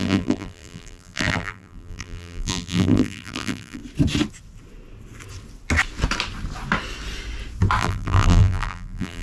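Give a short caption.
Laundry being gathered and loaded: a fabric pop-up hamper and a plastic basket handled, with rustling clothes and a string of irregular knocks and thuds.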